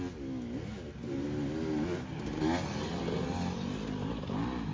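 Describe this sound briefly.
Off-road enduro motorcycles running hard as they pass close by on a dirt trail. First one engine holds a steady, rapidly pulsing note.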